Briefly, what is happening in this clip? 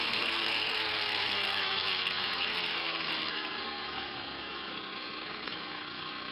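Small 49cc two-stroke pocket bike engine on a motorized bicycle, heard up close.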